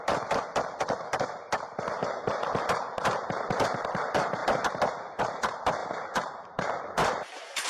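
Rapid, sustained gunfire during a police shootout: shot after shot in quick, uneven succession, about three a second.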